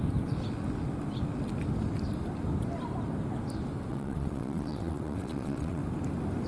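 A cat chewing food, with small wet clicks and smacks repeating over a steady low rumble of background noise.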